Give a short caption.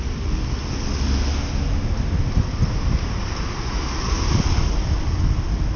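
Wind rushing over the microphone of a camera on a moving bicycle, a heavy steady low rush, with a higher hiss of tyres on wet pavement that swells and fades a few times.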